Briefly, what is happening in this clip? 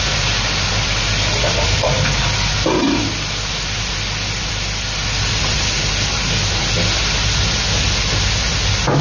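Flour-dredged fish frying in a pan of hot oil: a steady sizzle throughout.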